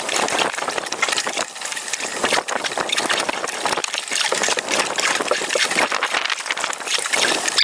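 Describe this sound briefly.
Canoe paddle working the water, heard as dense, irregular crackling and clicking of splashes and drips over a hiss.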